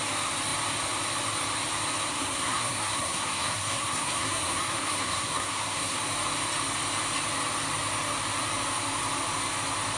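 Jonsen Sander SD300-WJS+3D wet deburring machine running: a steady mechanical hum with several constant tones.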